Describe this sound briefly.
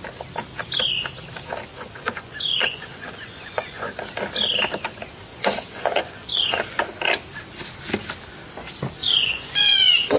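A steady high-pitched insect drone.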